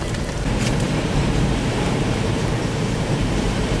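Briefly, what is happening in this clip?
Steady low rumble of a vehicle driving on a snow-covered road, engine and tyre noise heard from inside the cabin.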